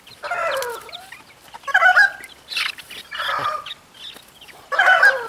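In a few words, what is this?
chicken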